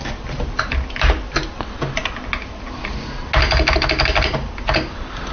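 Typing on a computer keyboard: irregular key clicks as a web address is entered, with a quicker run of keystrokes about three and a half seconds in.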